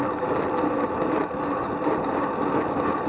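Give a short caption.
Road bicycle riding fast: steady wind rush over the microphone and tyre noise on the asphalt, with a faint steady hum and a few sharp clicks and rattles from the bike.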